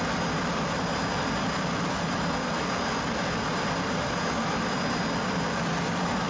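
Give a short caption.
Hwacheon Hi-M G1 vertical machining center finish-milling graphite with a 4 mm end mill, spindle at 12,000 rpm: a steady, even machining hiss with a thin high whine over it.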